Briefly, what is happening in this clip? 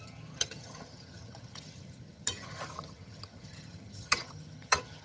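Flat metal spatula stirring a chicken curry as it simmers in a karahi over a wood fire, scraping and clinking now and then against the pan.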